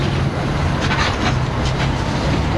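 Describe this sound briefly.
Steady low rumble of a running engine with a constant hum, and a few short clinks over it.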